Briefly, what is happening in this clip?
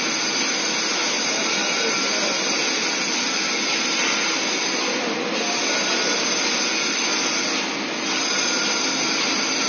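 Electric drive of a mobile belt conveyor running steadily, a whining hum over a noisy hiss, while the conveyor's boom is lowered.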